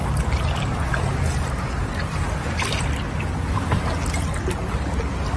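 Kayak paddling: paddle blades dipping and water splashing and trickling lightly, over a steady low rumble.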